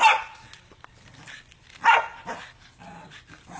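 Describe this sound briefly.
Corgis barking as they play-fight.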